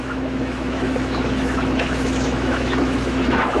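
Steady low hum and hiss of an old lecture-hall recording, growing a little louder, with no clear event in it.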